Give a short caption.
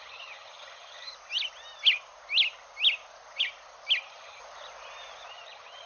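Hepatic tanager giving short, sharp call notes in quick runs of three to seven, over a steady background hiss.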